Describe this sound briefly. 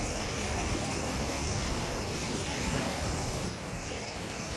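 Steady rush of rain-swollen floodwater running down a wadi and spilling over a low rocky fall.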